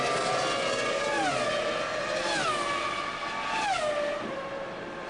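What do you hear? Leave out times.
Several Formula One cars' 3-litre V10 engines at racing speed, overlapping.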